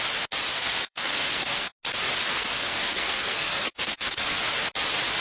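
Analogue TV static hiss, steady and even, broken by short dropouts to silence at irregular moments.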